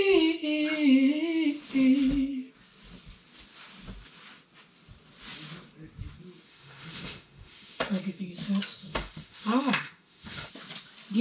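A person humming a wavering tune for about three seconds, followed by faint rustling of clothes and bedding being handled, and a few short hummed or voiced sounds near the end.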